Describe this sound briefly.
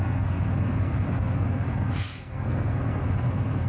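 Semi tractor's diesel engine idling steadily.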